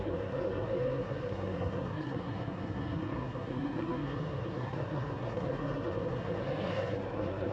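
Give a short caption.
Motorbike engine running steadily while riding.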